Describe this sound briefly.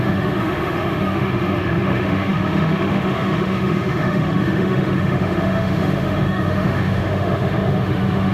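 MD 500 helicopter hovering overhead with a tree-trimming saw boom slung beneath, its turbine and rotor running steadily at an even pitch.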